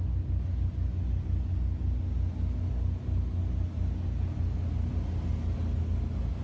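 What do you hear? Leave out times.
A small propeller plane's engine and propeller droning steadily, heard from inside the cabin during the landing, with a pulsing low beat.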